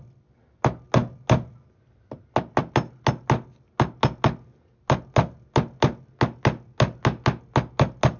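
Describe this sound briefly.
A hammer tapping a drift to drive a rear hub bearing into a Morris Minor rear hub.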